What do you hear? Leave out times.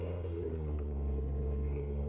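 City transit bus driving, heard from inside the passenger cabin.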